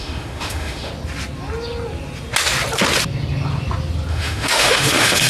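A homemade sword forged from a motorcycle disc brake rotor slices through water-filled plastic bottles. There are two sharp cracks about two seconds apart, each followed by a brief splash of water.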